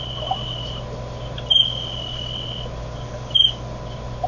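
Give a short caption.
A bird calling in the background.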